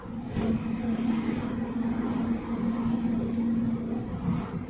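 GAZelle Next minibus driving at speed, heard from inside the passenger cabin: a steady drivetrain hum over rumbling road noise. The hum swells about half a second in and eases off near the end.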